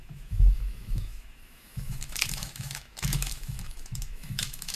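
Foil hockey card pack wrappers crinkling and rustling as the packs are handled, with a dull thump a little over half a second in.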